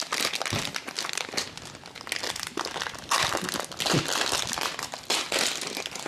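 Clear plastic candy wrappers crinkling and crackling as they are handled and pulled open, with a few louder crackles about three and a half and five and a half seconds in.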